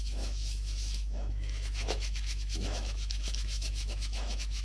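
A small pad rubbed quickly back and forth over a dog's fur, cleaning a hot spot on its head: a rapid, rhythmic scratchy rubbing.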